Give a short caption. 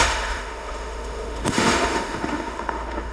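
Aerial fireworks bursting.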